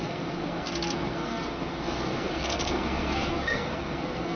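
Parked Shizuoka Railway 1000 series electric train humming steadily at standstill, with two brief hisses about one and nearly three seconds in and a click near the end.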